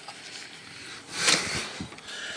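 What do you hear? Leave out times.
Rustling and rubbing handling noise as the camera is moved about.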